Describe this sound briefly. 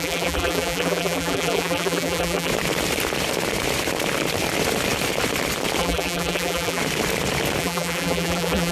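Steady rain falling on a surface, an even hiss with individual drops ticking through it.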